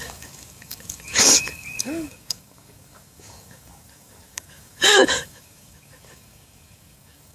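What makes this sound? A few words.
laughter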